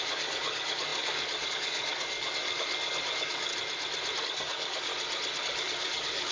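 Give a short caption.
Vertical milling machine spindle running steadily with a high whine and a fine even rhythm, while a spot drill is fed into an aluminum part.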